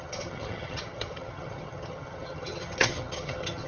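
Glossy chrome trading cards being flipped and slid against one another in the hands, with soft clicks of card stock and one sharper snap about three seconds in. A steady low hum runs underneath.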